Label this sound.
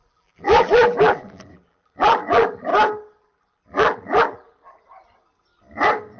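dog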